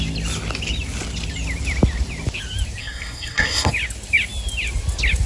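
An arrow strikes a 3D deer target with one sharp hit about two-thirds of the way through, after a couple of faint clicks. Birds chirp in the background.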